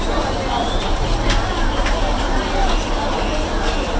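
Indistinct background voices chattering, with a few light clicks from handling tools and parts on the workbench.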